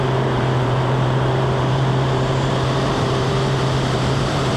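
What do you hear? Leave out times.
Loud, steady rush of wind over a wing-mounted camera on a small aerobatic biplane in flight, with the plane's engine and propeller droning steadily underneath.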